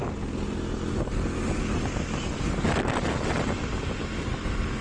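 Steady wind rush over the microphone together with the running engine of a motorcycle being ridden along a road, heard from the rider's seat.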